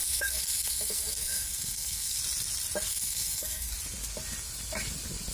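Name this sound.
frying food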